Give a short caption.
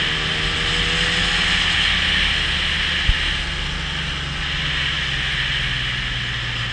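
Snowmobile engine running while the sled is ridden.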